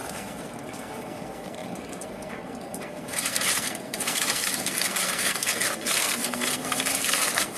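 Paper fast-food bag and wrapper crinkling and rustling in a dense run of crackles from about three seconds in, over a steady low hum in the car cabin.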